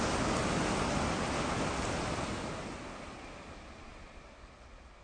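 N700-series Shinkansen passing through the station at high speed in heavy rain. A loud rush of air and spray off the wet track swells at once, holds for about three seconds, then fades away as the train recedes.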